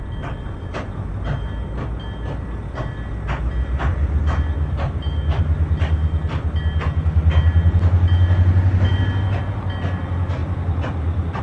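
Nickel Plate Road 765, a Lima-built 2-8-4 Berkshire steam locomotive, working slowly with steady exhaust chuffs about two a second. A low rumble swells in the middle and fades again.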